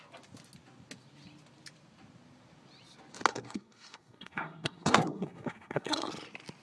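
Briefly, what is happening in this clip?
Handling noise of a phone being picked up and moved: scattered light clicks.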